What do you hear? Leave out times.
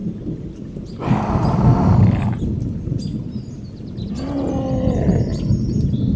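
Hippopotamus calling.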